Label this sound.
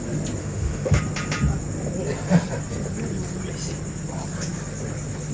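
cricket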